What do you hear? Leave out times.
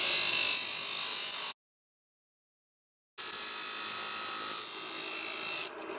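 Abrasive cut-off wheel on a drill press grinding slots into a thin stainless steel can, a loud, harsh, high-pitched grind.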